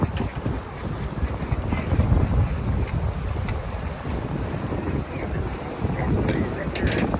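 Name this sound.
wind noise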